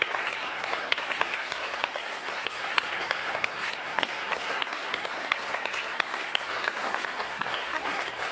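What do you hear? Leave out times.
Audience applauding in a large hall.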